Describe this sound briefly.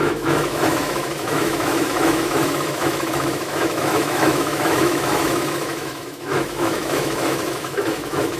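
Electric-motor-driven sewing machine stitching a blouse sleeve seam in five runs, stopping briefly between them.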